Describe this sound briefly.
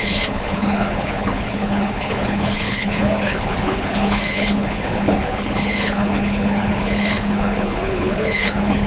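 Electric band saw (fish bone saw) running with a steady hum as pangas fish is pushed through the blade.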